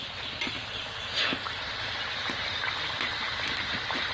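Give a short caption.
Fish curry simmering and bubbling in an aluminium kadai over a wood-fired clay stove.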